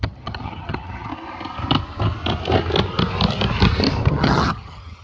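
Skateboard wheels rolling fast down the Mega Ramp. The rumble builds steadily, full of rapid clacks as the wheels cross the joints in the ramp surface, and drops away suddenly just before the end.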